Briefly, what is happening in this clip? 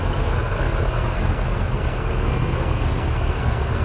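Diesel engines of parked tour buses idling, a steady low rumble.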